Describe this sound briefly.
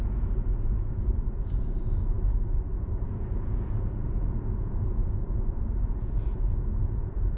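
Steady low rumble of a car being driven, with road and engine noise, and a few short, faint ticks now and then.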